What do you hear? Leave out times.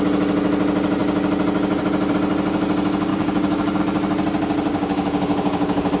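Baileigh PH-28HD power hammer running.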